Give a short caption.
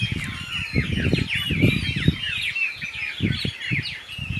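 A chorus of many small birds chirping and twittering at once, their calls overlapping thickly.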